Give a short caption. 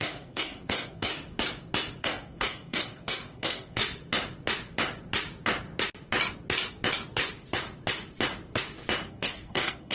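Hand hammer and sledgehammer forging a leaf-spring steel cleaver blank on a steel anvil post.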